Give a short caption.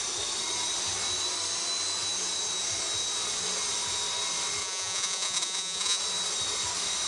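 Walkera CB180D electric RC helicopter starting up: a few clicks.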